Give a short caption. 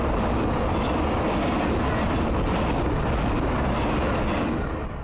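Double-stack intermodal freight train passing close by, its cars rumbling and rattling loudly on the rails.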